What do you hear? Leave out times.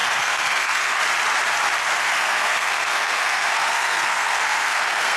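Large crowd applauding steadily: dense, sustained clapping.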